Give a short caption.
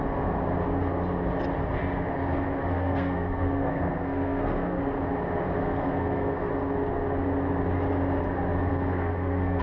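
Gondola lift station machinery running with a steady low hum, with a few light clicks and knocks scattered through it.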